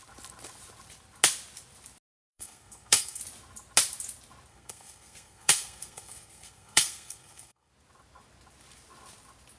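About five sharp, loud cracks at irregular intervals of roughly a second, from a man striking with a wooden-handled tool in dense undergrowth.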